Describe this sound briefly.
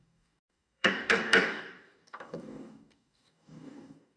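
Brass hammer tapping a workpiece in a four-jaw lathe chuck to true it up.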